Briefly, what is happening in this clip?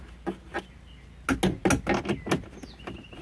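Ratchet with an extension and 7 mm socket clicking in short runs as a screw is backed out of plastic dash trim.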